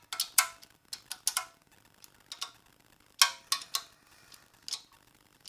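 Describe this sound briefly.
Hand ratchet on a long socket extension clicking in short, irregular bursts as oil pan bolts are run down.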